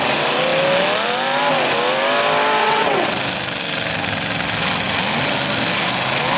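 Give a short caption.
Several demolition derby cars' engines revving up and down at once, their pitches rising and falling over one another over a loud, steady din.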